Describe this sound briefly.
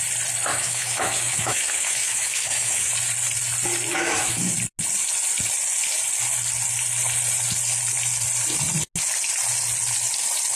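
Pieces of tilapia frying in hot oil in a wok.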